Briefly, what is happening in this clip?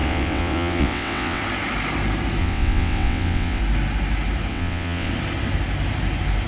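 Car engine and road noise from inside the cabin of a moving vehicle, a steady low rumble.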